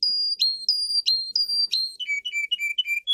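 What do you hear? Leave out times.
Domestic canary singing.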